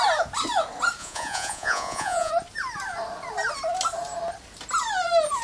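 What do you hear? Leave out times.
Several bichon frisé puppies whining and whimpering together, a constant overlapping stream of short high cries that bend up and down in pitch.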